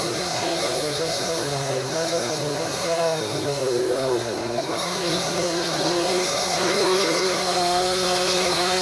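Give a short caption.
A small engine running continuously, its pitch wavering and dropping sharply several times before picking back up.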